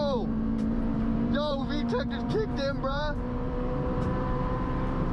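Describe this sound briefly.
Honda Integra's VTEC four-cylinder engine heard from inside the cabin during a full-throttle pull with VTEC working, its solenoid wiring freshly resoldered.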